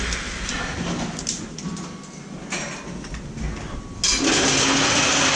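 Metal scaffold parts clanking as they are handled on a metal deck, then about four seconds in a loud harsh scraping noise with a steady low hum that lasts under two seconds.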